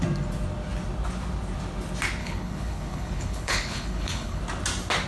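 A handful of short, sharp clicks and light knocks from a spoon and seasoning container being handled, the loudest about three seconds in, over a steady low hum.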